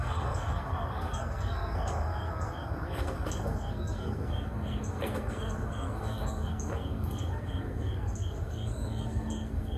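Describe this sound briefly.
Outdoor evening ambience.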